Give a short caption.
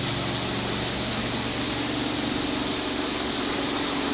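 WashTec SoftCare 2 Pro rollover car wash spraying a car: a steady, loud hiss of water jets from the nozzle bar.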